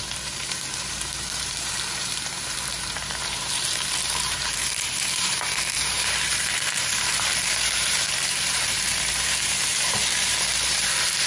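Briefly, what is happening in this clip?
Raw ground beef sizzling in a hot pan with onions and green peppers, frying loudly while a spatula stirs and scrapes it with scattered clicks.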